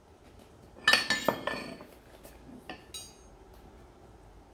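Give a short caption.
Steel Halligan bar and axe head knocking against each other as the two irons are put together.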